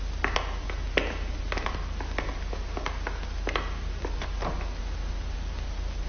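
Scattered light taps and clicks on a hard surface, irregular, about two or three a second, over a steady low mains hum.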